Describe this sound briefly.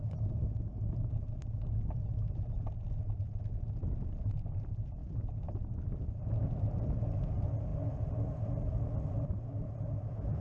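Steady wind buffeting and road rumble picked up by a camera mounted on a road bicycle riding along a paved lane, with a few light clicks and rattles.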